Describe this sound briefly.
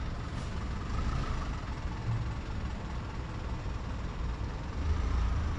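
City road traffic: a steady low rumble of passing vehicles, swelling briefly as louder ones go by.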